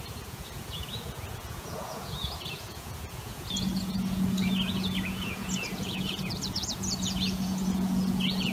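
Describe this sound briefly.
Many small birds chirping and twittering over a steady low rumble.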